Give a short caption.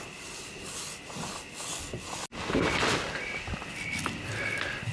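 Foam paint roller rolling wet paint across a sheet-metal bulldozer fender: a soft, uneven rubbing swish, stroke after stroke.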